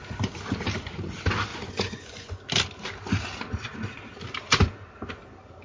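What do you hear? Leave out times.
Corrugated cardboard box being handled, its flaps opened and folded back, giving irregular knocks, scrapes and rustles of cardboard.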